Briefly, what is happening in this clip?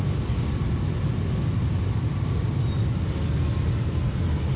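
Steady low rumble of distant vehicle noise, even in level with no distinct events.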